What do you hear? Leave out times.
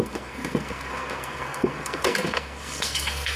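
Plastic retaining clips on a Nissan Murano Z51's plastic side splash shield being pried out with a clip tool: a dozen or so sharp, irregular plastic clicks and snaps.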